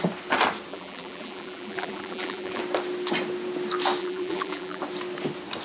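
Scattered light footsteps and clicks while walking across a hardwood floor, over a faint steady hum.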